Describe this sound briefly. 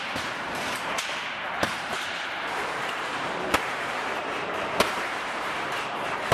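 Demolition of corrugated iron sheds.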